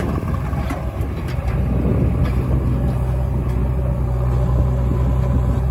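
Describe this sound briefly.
Diesel engines of a JCB 3DX backhoe loader and a Swaraj 742 XT tractor running steadily while the backhoe digs and loads mud into the tractor's trolley.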